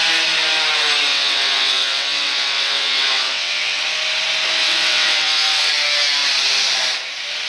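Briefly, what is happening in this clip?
Handheld angle grinder cutting through ceramic wall tiles in long passes with brief dips between them. Its motor whine sags and recovers in pitch as the disc bites into the tile.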